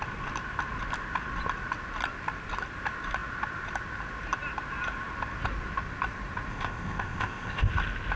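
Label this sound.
horse hooves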